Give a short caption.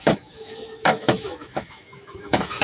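Screwdriver working the screws out of a TV's plastic back cover: a string of irregular sharp clicks and taps as the tip catches and turns in the screw heads.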